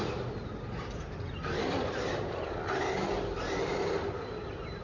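Battery-powered RC car's electric motor and gears whining, rising and falling in pitch through several throttle bursts, with tyres scrubbing on the floor.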